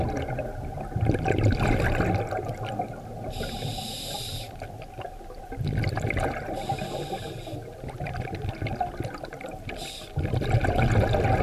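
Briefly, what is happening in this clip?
A scuba diver breathing through a regulator underwater.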